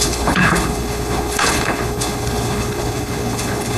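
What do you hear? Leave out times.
Wooden spatula stirring and scraping chickpea flour roasting in oil in a nonstick frying pan.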